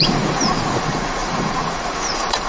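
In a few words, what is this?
kayak paddling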